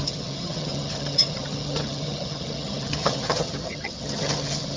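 Kubota mini excavator's engine running steadily, with a few sharp knocks and clatters as the bucket works over the cart.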